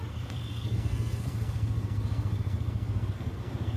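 Motorcycle engine running steadily at low road speed, heard from the rider's seat as a constant low drone.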